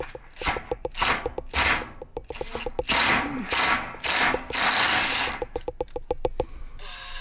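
Cordless drill working a screw on a fluorescent light fixture overhead: rapid clicking with several short, loud bursts of the drill, then a brief whine of the motor near the end.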